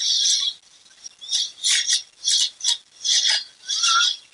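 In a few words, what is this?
paintbrush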